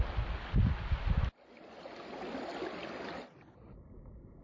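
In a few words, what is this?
stream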